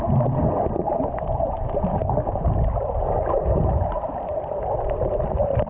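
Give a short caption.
Muffled underwater noise picked up by a GoPro in its waterproof housing.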